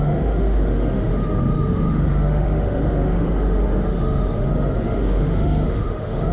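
Go-kart's small petrol engine running hard, heard from the driver's seat, its pitch rising and falling through the corners. It eases off briefly about six seconds in, then climbs again near the end.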